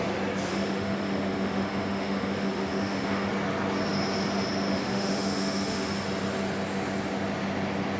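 Large diesel generator set, a Shangchai SC33W1150D2 turbocharged V-type diesel driving a 1000 kVA alternator, running steadily at constant speed: an even drone that holds the same pitch throughout, with faint high-pitched whistles coming and going midway.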